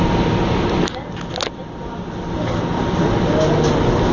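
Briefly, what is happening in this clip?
Bombardier Flexity Outlook low-floor streetcar heard from inside the passenger saloon while under way: a steady running rumble with a thin steady whine.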